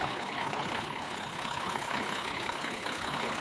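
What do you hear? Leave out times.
Peterbilt 384's Cummins diesel idling steadily, a continuous low running noise with a faint steady whine.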